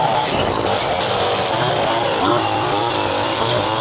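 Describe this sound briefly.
String trimmer running steadily while cutting grass, in several short clips joined together.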